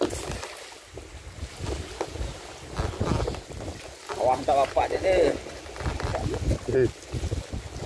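Wind buffeting the microphone as an uneven low rumble, with indistinct voices calling out about halfway through and briefly again near the end.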